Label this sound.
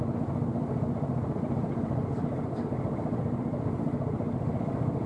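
engine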